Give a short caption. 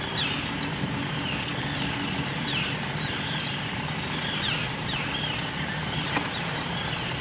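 Marbled godwits calling.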